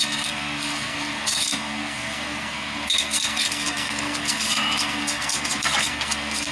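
Scattered light metallic clinks and taps of an aluminium ruler and a steel knife blade being handled and laid against each other, over a steady low hum.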